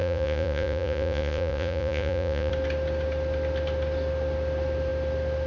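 Computer keyboard keys clicking irregularly as a line of code is typed, faint under a loud steady electrical hum with a fixed tone in it.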